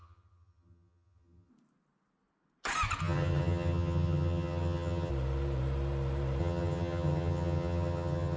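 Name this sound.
motorcycle engine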